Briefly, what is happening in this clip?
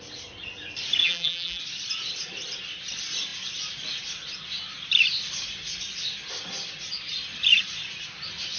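Budgerigars chattering and warbling continuously.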